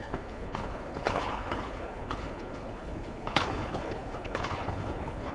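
Badminton rackets striking a shuttlecock in a fast doubles rally: a series of sharp, short hits about a second apart, over the steady background of a large sports hall.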